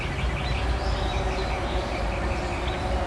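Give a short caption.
Norfolk Southern diesel locomotives running light at low speed, a steady low engine rumble as the power moves back to couple onto its train on the siding.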